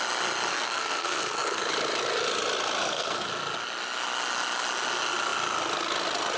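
Parkside 20V cordless jigsaw/sabre saw running with a fine blade, sawing through a piece of plastic: a steady buzzing from the reciprocating blade with a high motor whine.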